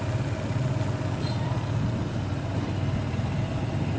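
Honda ADV 160 scooter's single-cylinder engine idling steadily, just after being started.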